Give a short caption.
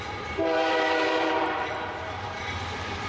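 Canadian Pacific GE ES44AC locomotive CP 9777 sounding its multi-note air horn in a series of long and short blasts as it approaches.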